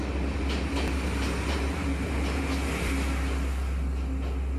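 A train's carriages passing close by inside a railway tunnel: a loud, steady rumble with a heavy low drone and the wheels clicking over the rail joints.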